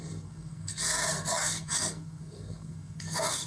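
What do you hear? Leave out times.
Pencil lead scratching across drawing paper in long strokes, in three short runs of strokes, over a faint steady low hum.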